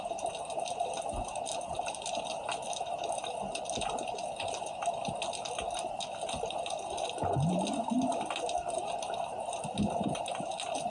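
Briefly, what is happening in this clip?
Underwater ambience picked up by a submerged camera: a steady hum with constant faint crackling and clicks.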